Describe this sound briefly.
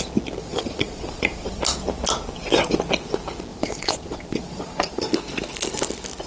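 Mouth-close eating of a baked slice of Hawaiian pizza: a bite.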